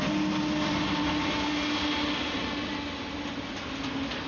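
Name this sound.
train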